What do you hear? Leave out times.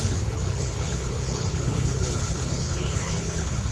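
Steady low rumble of a motor vehicle engine running.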